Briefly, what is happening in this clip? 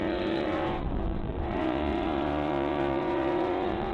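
Honda CB350 parallel-twin engine of a Drixton 350 MkII road racer under hard throttle, heard from on board.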